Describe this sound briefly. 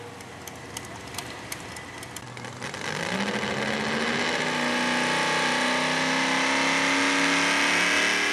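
Pro Modified four-wheel-drive pulling truck engines running at high revs. One engine climbs in pitch, blips up and down.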